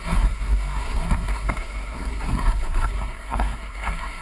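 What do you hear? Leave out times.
Water rushing and splashing along the bow of a D-One sailing dinghy under way, with a heavy, steady low rumble of wind buffeting the microphone.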